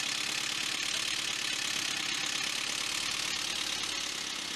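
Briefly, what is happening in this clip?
Honda CR-V's 2.0-litre four-cylinder engine idling steadily with a fast valvetrain rattle, the sign of valve lash set far too loose.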